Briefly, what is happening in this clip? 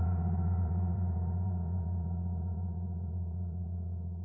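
A 26-inch vintage Zildjian Turkish tam-tam rings on after felt-mallet strokes, with a deep hum and many overtones.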